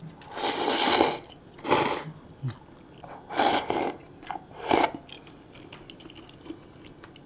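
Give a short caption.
Close-miked eating of instant ramen.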